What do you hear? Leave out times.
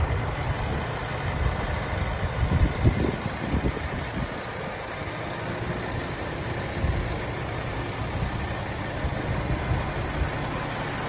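Heavy truck diesel engine idling steadily.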